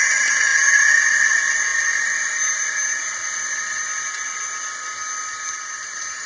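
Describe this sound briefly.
HO scale model train running along the track: a steady whine from the locomotive's motor and gearing, with wheel noise on the rails.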